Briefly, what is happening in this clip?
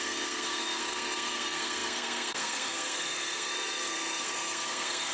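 A pressure washer running, with its steady motor whine and the hiss of a foam cannon spraying snow foam.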